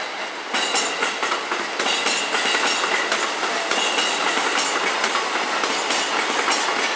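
E233- and E231-series electric commuter train running past, its wheels clacking over the rail joints, with a high whine over the wheel noise. It gets louder about half a second in.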